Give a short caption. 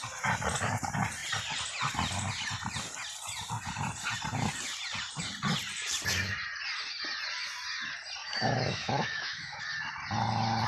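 A Rottweiler making low, drawn-out growling sounds as it paws and scrapes at a rock in loose dirt, with birds chirping in the background.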